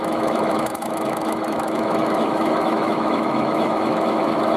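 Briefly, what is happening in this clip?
Milling machine running while its fluted cutter mills through the thin tinplate rim of a fish can under hand feed: a steady machine hum with a continuous grinding rasp of metal being cut. The thin, loosely clamped can is starting to vibrate under the cutter, as the operator feels it.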